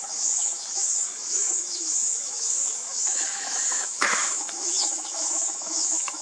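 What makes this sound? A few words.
insect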